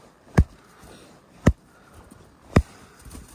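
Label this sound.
shovel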